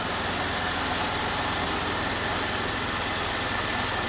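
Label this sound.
truck engine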